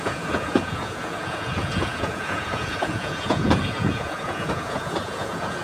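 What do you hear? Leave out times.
Narrow-gauge steam train running, heard from a carriage window. The wheels clack over rail joints in irregular clusters over a steady running rumble.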